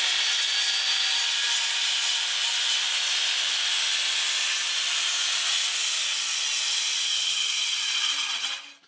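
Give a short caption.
Light taps and clicks as a board is marked with a metal speed square and pencil.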